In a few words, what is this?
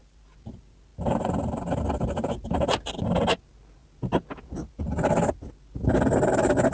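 pencil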